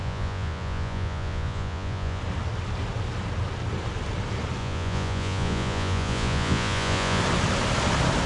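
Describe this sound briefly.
Four-wheel-drive vehicle running along an off-road track.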